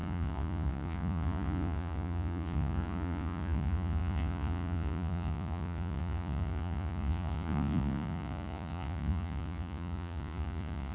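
Komatsu bulldozer's diesel engine running steadily, with a few faint clicks or clanks.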